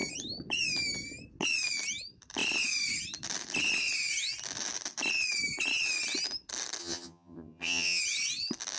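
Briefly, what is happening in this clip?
Two Saturn Missile 300-shot batteries firing together.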